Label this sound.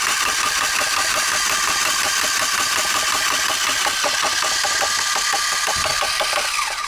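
motor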